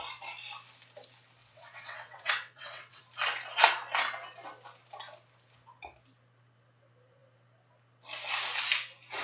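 Foil trading-card pack wrappers crinkling and cards being handled and stacked, in short crackling bursts for the first five seconds or so. After a quiet gap there is a longer, denser rustle near the end.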